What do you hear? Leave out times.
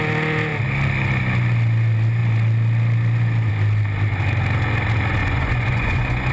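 ATV engine running steadily while riding over a dirt trail.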